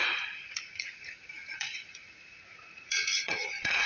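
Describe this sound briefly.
Chopsticks, a metal ladle and a plate clinking and scraping against a metal hot pot, each knock ringing briefly. The knocks come in scattered clusters.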